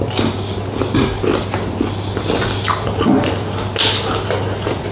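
A person biting and chewing a crispy coated chicken piece, with scattered small crunching clicks and a few sharper ones.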